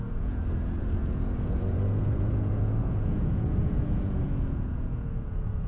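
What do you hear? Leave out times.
Honda CT125 Hunter Cub's 125 cc single-cylinder four-stroke engine and exhaust while riding. The engine pitch falls and rises again several times as the bike slows and picks up speed or changes gear.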